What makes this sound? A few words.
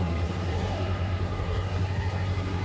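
farm machinery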